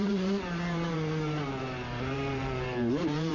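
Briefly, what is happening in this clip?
Kawasaki KX125 single-cylinder 125cc two-stroke motocross engine ridden hard. It revs up and drops back again and again as the throttle is opened and closed through the lap.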